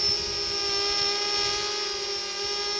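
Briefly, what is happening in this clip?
Mini 250 quadcopter with Sunnysky 2212 1400kv brushless motors and 5x4.5 propellers flying: a steady high-pitched whine made of several tones that waver up and down with the throttle.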